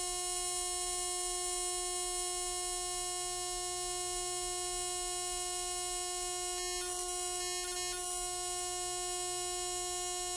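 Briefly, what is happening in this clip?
AC TIG welding arc buzzing steadily at its 360 Hz weld-current frequency: one unwavering tone with a ladder of overtones and a faint hiss above.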